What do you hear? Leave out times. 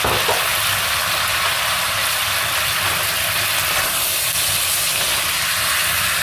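Vegetables and chicken sizzling steadily in a hot nonstick wok.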